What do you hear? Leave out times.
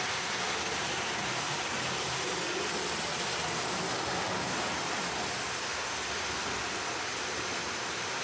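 Steady rushing noise of OO gauge model trains running on the layout, wheels on rail and small ringfield motors, with no clear swell as the train passes.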